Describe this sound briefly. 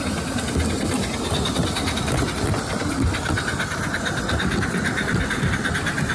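Roundhouse Jennie live-steam garden-railway locomotive running along the track, a rapid stream of small exhaust chuffs mixed with the clatter of wagon wheels on the rails, heard from a wagon it is hauling.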